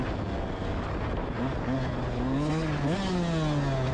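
Off-road vehicle engine running under throttle on sand, its pitch rising and falling several times as the rider gets on and off the gas, with a sharp rev and drop about three seconds in.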